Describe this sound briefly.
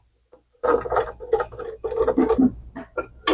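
Irregular metal clicking from a part being worked by hand through a rusted hole in a miter saw. The clicking comes in three spells with short pauses between them.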